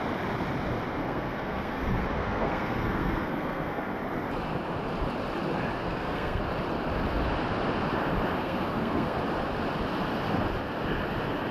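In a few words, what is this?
river rapids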